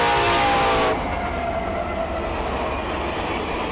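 Air horn of Union Pacific diesel locomotive 1943 blowing a steady chord, cut off sharply about a second in. After it comes the steady rumble of the passenger train rolling past.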